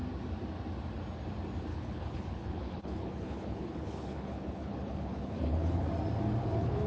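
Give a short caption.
Cummins L9 inline-six diesel engine and Allison transmission of a New Flyer Xcelsior XD40 transit bus, heard from inside the cabin while the bus drives.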